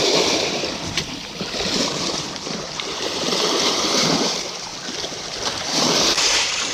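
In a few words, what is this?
waves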